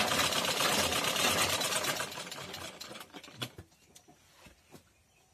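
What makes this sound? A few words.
sewing machine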